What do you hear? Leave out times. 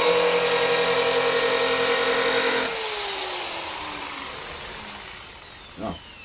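Angle grinder with a purple abrasive strip disc running with a steady whine, stripping paint and rust off a car's steel wheel arch.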